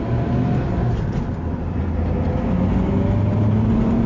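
1965 Ford Mustang's 289 V8 accelerating with the four-speed manual, heard from inside the open convertible: the engine pitch climbs, drops at a shift about two seconds in, then climbs again in second gear and gets louder.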